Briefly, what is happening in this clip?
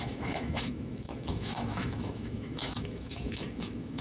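Thin clear plastic bag crinkling and rustling in the fingers while small copper jewelry findings are shaken out of it. Light, irregular clicks and rustles are scattered throughout.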